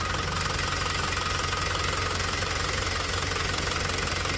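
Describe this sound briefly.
Hino Dutro truck's diesel engine idling with a steady diesel clatter while its idle speed is being set at the inline injection pump.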